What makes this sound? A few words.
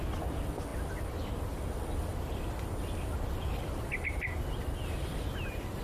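parrot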